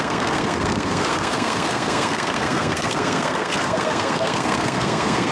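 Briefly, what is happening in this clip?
Wooden roller coaster train running at speed along its track: a loud, steady rumble and rattle of the wheels on the wooden track, full of small knocks.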